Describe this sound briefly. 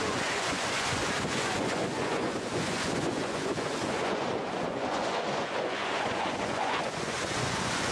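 Storm wind blowing steadily across the microphone, with choppy lake waves washing against the shore.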